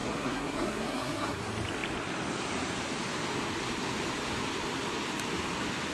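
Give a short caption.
Steady rush of water from a shallow stream riffle.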